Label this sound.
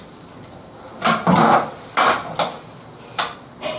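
drill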